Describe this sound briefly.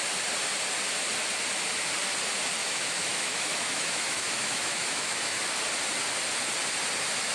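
Waterfall in high, muddy flow: water rushing and splashing down a rocky cascade in a steady, even rush that never changes.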